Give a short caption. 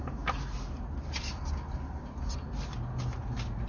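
Tarot cards being shuffled and handled: a scatter of light, irregular flicks and clicks over a faint low hum.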